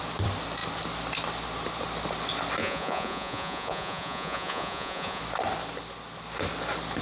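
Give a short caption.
Irregular taps, knocks and clicks of hands working raw chicken in a clear plastic bowl.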